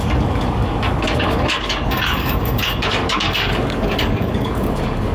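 Steel chain and boots clanking and rattling against a steel container chassis trailer frame as a man climbs the stacked trailers to hook a chain: a quick run of sharp metallic clanks, busiest in the middle, over a steady low rumble.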